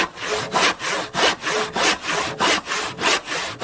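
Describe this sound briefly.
Hand saw cutting through wood.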